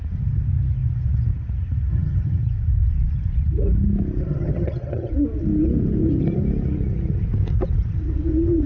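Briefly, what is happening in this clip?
A steady low background rumble.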